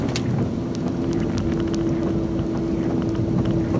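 Steady low rumbling noise with a steady hum running through it, the hum growing clearer about one and a half seconds in.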